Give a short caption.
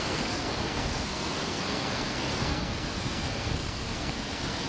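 Loud, steady rush of falling water from a large waterfall and white water pouring between boulders, with no let-up.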